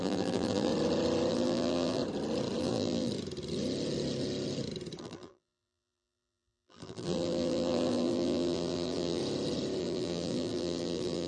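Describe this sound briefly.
Hand-built 1/3-scale Ford 289 HiPo model V8 (8.5 cubic inches, running on pump gasoline) running on a test stand.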